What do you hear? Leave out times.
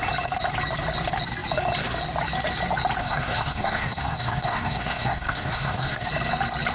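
Water trickling and splashing steadily into a fish pond.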